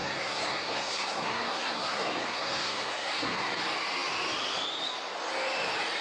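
Electric RC off-road buggies racing on an indoor carpet track: the motors whine and the tyres hiss on the carpet, with one car's whine rising in pitch as it accelerates about three and a half to four and a half seconds in.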